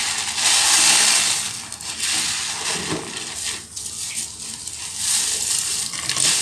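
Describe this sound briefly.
Hands squeezing and kneading a soap-soaked sponge: wet squelching and the crackle of foam, swelling and fading in irregular surges.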